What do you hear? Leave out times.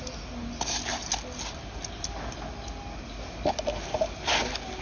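Rinse water poured off washed rice from an aluminium pot, trickling and dripping through the fingers onto wet wooden planks.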